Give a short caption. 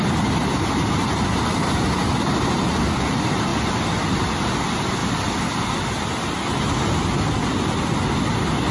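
Waves washing onto a sandy beach, with wind rumbling on the microphone.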